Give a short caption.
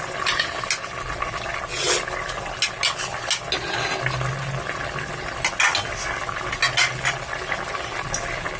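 Wooden spatula stirring a stainless steel pot of chicken stew in thick tomato sauce, scraping and knocking against the pot.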